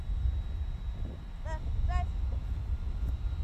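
Wind rumbling on an outdoor microphone. About one and a half seconds in there are two short, high pitched calls in quick succession.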